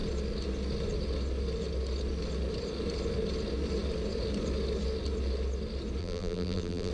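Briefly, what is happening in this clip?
Steady wind rush and road rumble on a bike-mounted camera riding along a paved road.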